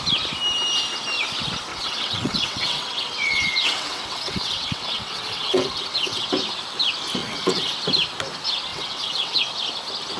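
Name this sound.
birds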